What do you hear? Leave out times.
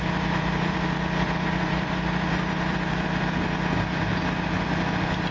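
Drilling rig machinery running with a loud, steady engine drone.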